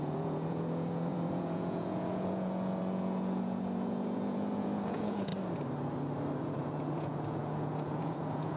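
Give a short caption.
Lancia Ypsilon 1.2's four-cylinder petrol engine at full throttle in a 0–100 km/h run, heard from inside the cabin.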